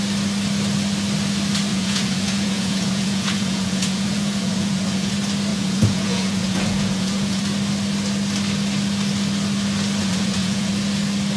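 A pan of water heating on a gas burner, giving a steady hiss over a low, even hum, with a few faint clicks.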